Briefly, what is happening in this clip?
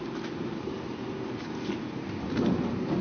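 A steady low machine hum made of several tones.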